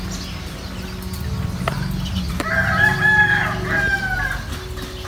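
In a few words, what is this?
rooster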